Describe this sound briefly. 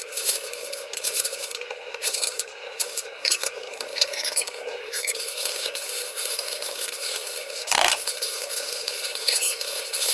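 Plastic food bags crinkling and rustling as they are handled and opened, in many short crackles.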